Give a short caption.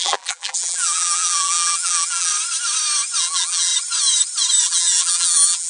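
Angle grinder with an abrasive disc cutting into a clamped steel plate.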